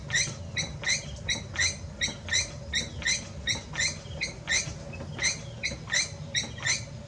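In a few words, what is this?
potter's wheel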